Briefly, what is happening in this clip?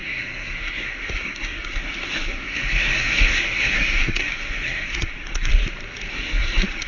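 Skis sliding and scraping over snow at speed, with wind rushing over the camera microphone and frequent sharp knocks and thumps from bumps in the terrain; the rush swells louder a few times.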